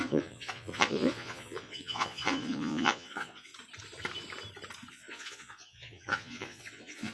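Puppies eating and lapping from metal pots: a run of quick wet slurps and chewing clicks, with a few short low grunts from the dogs.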